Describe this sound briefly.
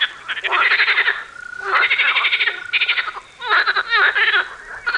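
Frogs croaking in a dense chorus at the water's edge: pulsed, rattling calls one after another with only short gaps, a couple of them drawn out into a held note.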